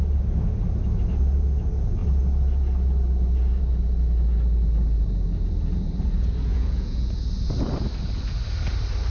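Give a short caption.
Wind rumbling on the microphone with the engine of a moving small goods pickup truck, heard from outside its cab.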